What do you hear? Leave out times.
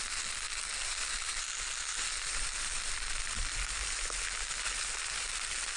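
Coiled game bratwurst frying in oil in an aluminium camp-stove pan: a steady sizzle.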